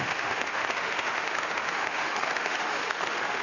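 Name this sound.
applause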